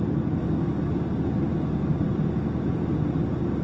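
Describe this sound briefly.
Cessna 172 Skyhawk's piston engine and propeller heard from inside the cabin as a steady low drone while the plane taxis on the ground.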